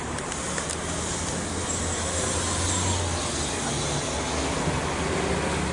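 Compressed-natural-gas city transit bus pulling in to a stop, its engine running with a steady low hum over general street traffic noise.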